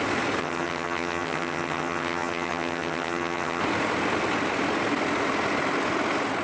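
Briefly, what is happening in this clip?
Heavy tow truck's diesel engine running steadily, powering the recovery winch while its controls are worked.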